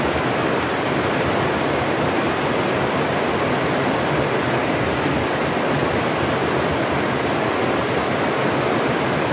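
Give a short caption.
Heavy typhoon rain pouring steadily onto a flooded yard and roof.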